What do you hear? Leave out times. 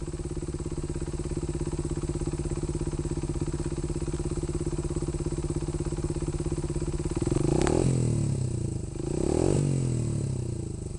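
Honda Ape's single-cylinder four-stroke engine running through a Nankai Power Comp aftermarket muffler.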